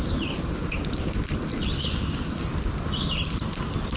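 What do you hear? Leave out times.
Birds chirping in many short, repeated calls.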